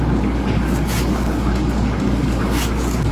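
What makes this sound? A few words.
kitchen knife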